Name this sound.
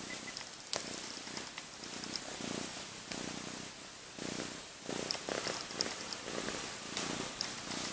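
cat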